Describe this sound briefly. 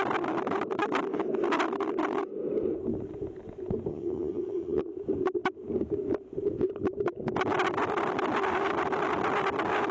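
Underwater sound in a swimming pool, picked up by a submerged camera. There is a steady low hum.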